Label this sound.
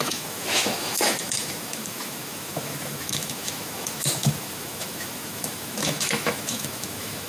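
gearbox parts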